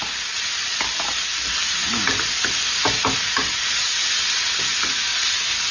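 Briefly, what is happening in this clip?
Tofu, ground pork and celery sizzling steadily in hot oil in a frying pan while being stir-fried with a spatula, the food scraping and turning.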